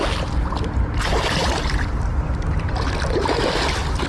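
A hooked carp splashing at the surface near the bank, in a few bursts, over the steady rush of a flooded creek running.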